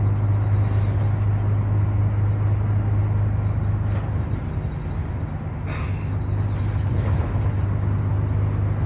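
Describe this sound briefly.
Mitsubishi Fuso New Aero Star (KC-MP747M) city bus under way, heard from inside the passenger cabin: a steady low diesel engine drone with road noise.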